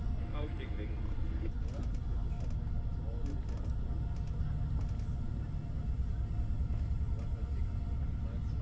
regionalzug, nächster halt schwerte a.d. ruhr
schienengesänge, fahrzeuggeräusche, zugansage
soundmap nrw:
social ambiences/ listen to the people - in & outdoor nearfield recordings